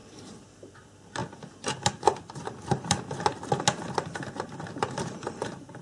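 Small hand screwdriver and the plastic housing of a light alarm clock clicking and tapping: irregular light clicks, several a second, starting about one and a half seconds in, as small screws are turned by hand into the plastic cover and the unit is handled.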